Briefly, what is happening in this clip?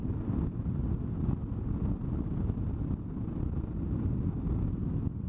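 Motorcycle ride heard from the rider's helmet: a steady rush of wind and road noise, with the BMW R1100RS's air-cooled boxer-twin engine running underneath at cruising speed.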